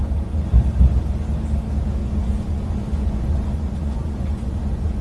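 Nagoya Guideway Bus running: a steady low rumble with a constant hum, and a couple of low thumps about half a second in.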